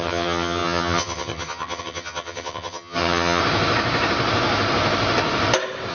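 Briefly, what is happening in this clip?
Pneumatic cut-off tool (Harbor Freight Central Pneumatic) running with a hiss while its wheel cuts into a seized exhaust flange bolt, the pitch of its whine wavering up and down under load.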